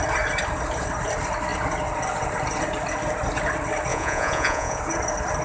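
Tow truck winch gear rattling steadily as a hand lever on its drive shaft is worked, with a few faint clicks.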